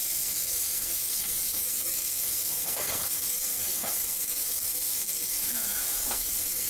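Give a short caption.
Kitchen tap running steadily, an even hiss of water.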